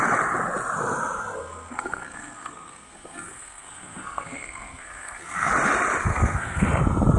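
Small sea waves washing up onto a sandy beach and drawing back. The wash swells twice, once at the start and more loudly near the end, with a quieter lull between.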